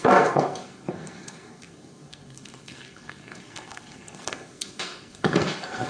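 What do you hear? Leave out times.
Hot water poured from an electric kettle into a bowl of yoghurt and bicarbonate of soda.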